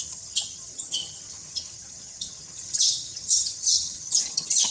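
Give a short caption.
Short, high chirping calls that fall in pitch: a few scattered ones.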